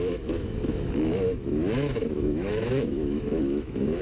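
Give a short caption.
2002 Honda CR250R two-stroke dirt bike engine heard from onboard while it is ridden, revving up and falling off again and again as the throttle is worked through the corners and straights, with scattered knocks from the ride.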